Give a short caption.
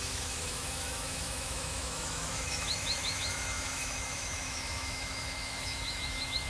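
Summer countryside ambience: a steady low wind rumble.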